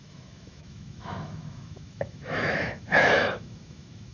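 A woman sobbing without words: a few breathy sobs, a faint one about a second in and two louder ones close together near three seconds.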